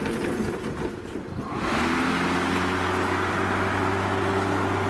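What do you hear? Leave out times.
Cordless 40-volt electric lawn mower running while pushed along.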